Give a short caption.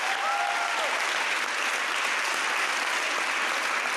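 Audience applauding.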